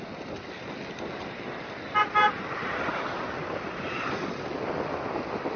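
Motor scooter horn giving two short beeps a little over one and a half seconds in, over steady wind rushing across the microphone of a moving bicycle.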